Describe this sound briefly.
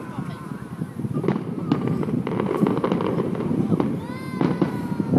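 Aerial fireworks display: shells bursting in a rapid, irregular series of sharp bangs and crackles.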